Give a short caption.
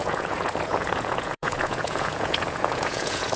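A large pot of meat and vegetable stew at a hard rolling boil, bubbling and popping steadily, with four very brief dropouts.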